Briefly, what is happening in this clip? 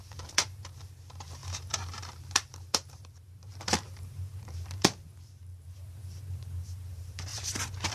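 Plastic DVD cases being handled: irregular sharp clicks and snaps with some crinkling, over a low steady hum.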